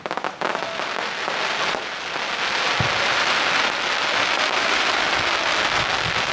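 Aerial fireworks going off: a run of sharp pops and a few louder bangs, then a dense crackle that builds up through the second half as the burst stars fall.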